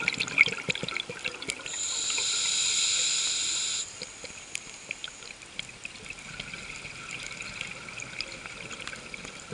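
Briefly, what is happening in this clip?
Scuba diver breathing through a regulator underwater.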